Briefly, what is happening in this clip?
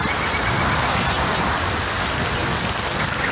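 A few faint clicks over near quiet.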